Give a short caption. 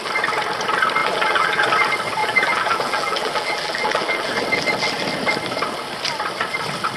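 Carrera e-bike rattling and jolting over a rough dirt path, with a faint steady whine.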